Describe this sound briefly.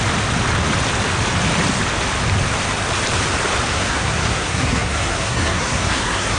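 Steady rush of water along the hull of a boat under way, with wind buffeting the microphone.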